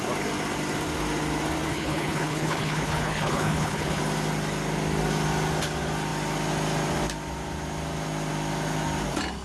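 Small Tiger portable petrol generator engine running steadily just after being started. It cuts off abruptly about nine seconds in.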